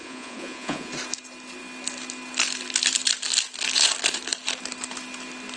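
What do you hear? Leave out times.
Foil trading-card pack wrapper crinkling and tearing in the hands.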